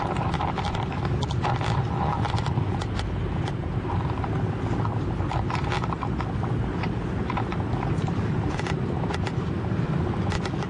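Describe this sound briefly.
Handling noise from a handheld camera carried along a city street: frequent clicks and rustles over a steady low rumble of street traffic.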